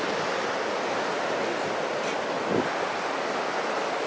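Steady rush of surf washing onto a beach.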